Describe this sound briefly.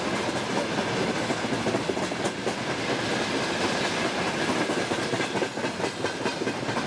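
A freight train of railway tank cars rolling past, its wheels clattering steadily over the rail joints.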